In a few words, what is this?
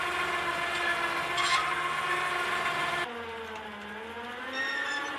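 motor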